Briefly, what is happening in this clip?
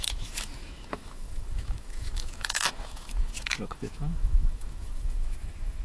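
Wind rumbling on the microphone.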